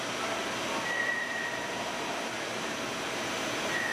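Mazak Megaturn vertical turning center running: a steady mechanical hum and hiss, with a brief high whine about a second in.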